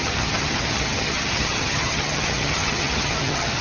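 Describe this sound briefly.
Steady rushing and splashing of water from rows of small ground-level fountain jets spraying up from a paved floor.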